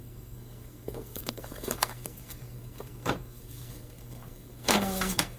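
Paperback manga volumes being handled, with rustling and light knocks and clicks as one book is set down and others are picked up. A short vocal sound comes about five seconds in.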